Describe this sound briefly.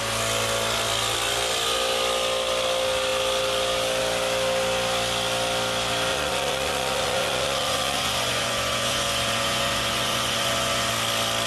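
Leaf blower engine running steadily at high throttle.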